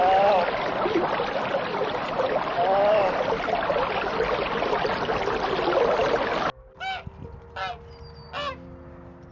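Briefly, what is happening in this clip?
Geese honking.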